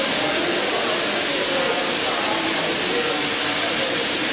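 Steady, loud hissing noise of running industrial machinery, with the chatter of a crowd underneath.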